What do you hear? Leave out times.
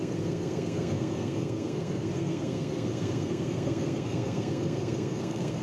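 A steady, unbroken mechanical hum, even in loudness throughout.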